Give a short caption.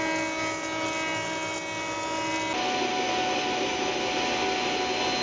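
Brother jointer running with a steady whine, its cutterhead hissing through walnut boards as they are edge-jointed in two passes.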